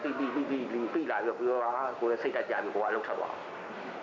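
Speech only: a man talking continuously, in the manner of a lecture.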